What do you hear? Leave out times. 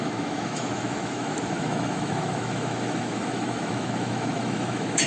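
Steady background hum and hiss.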